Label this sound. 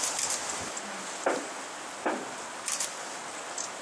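clicks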